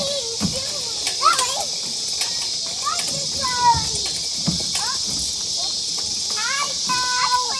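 Young children's high voices calling out and chattering while they play, the pitch sliding up and down in short bursts, over a steady high-pitched drone of insects.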